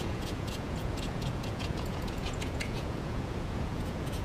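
Paintbrush working a thin meths-based wash over the plastic underframe of a model wagon: faint, irregular light ticks and scratches of the bristles, several a second.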